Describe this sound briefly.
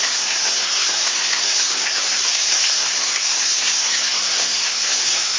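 Stage spark fountains hissing steadily in a fizzing spray, with scattered sharp ticks through it.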